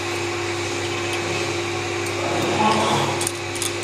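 Dry rice grains rustling and clicking lightly as a hand stirs them in a steel bowl, over a steady background hum and hiss.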